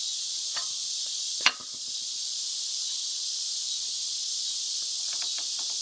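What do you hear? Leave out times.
A steady, high, unbroken chorus of insects, crickets or similar, fills the background.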